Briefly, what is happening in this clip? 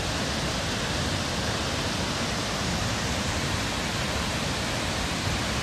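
Nugget Falls, a large waterfall, rushing steadily: an even, unbroken hiss of falling water.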